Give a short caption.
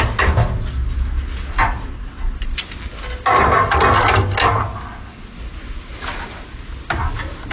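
Pliers and fingers working the fittings and wire connections under a gas water heater's control valve: scattered small metallic clicks and taps.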